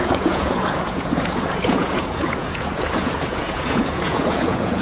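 Seaside ambience: sea waves washing with wind on the microphone, and a faint steady low hum under it.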